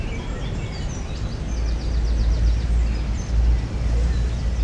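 Outdoor ambience: small birds chirping in quick repeated trills over a steady low rumble.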